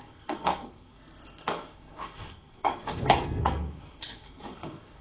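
Scattered light clicks and knocks of small objects being handled and set down, with a duller low thump about three seconds in.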